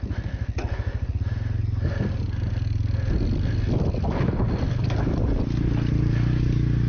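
Low wind rumble and buffeting on a GoPro microphone sealed inside its case while riding a mountain bike. It pulses unevenly at first and grows steadier in the last few seconds.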